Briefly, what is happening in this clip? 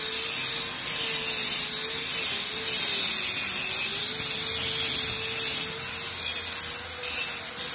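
Handheld angle grinder grinding a steel base plate at its weld to a steel rod: a steady motor whine under a harsh, hissing scrape of the disc on metal.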